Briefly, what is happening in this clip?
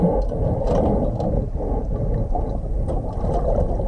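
Muffled underwater sound through a GoPro's waterproof housing: a steady low wash of moving water with scattered clicks and small pops.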